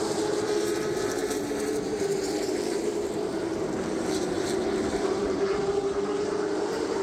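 Late Model stock car V8 engines running at speed in a steady, loud drone. Its pitch drifts slightly and rises a little near the end.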